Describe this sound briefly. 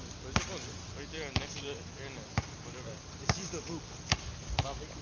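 Basketball bouncing on an outdoor hard court.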